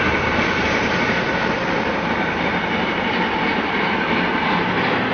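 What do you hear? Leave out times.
Distant steam locomotive, the 1923 Mallet E211, working toward the listener.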